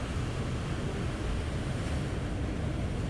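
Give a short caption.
Ocean surf breaking and washing among shoreline rocks, heard as a steady wash, with wind buffeting the camera's microphone as a low rumble.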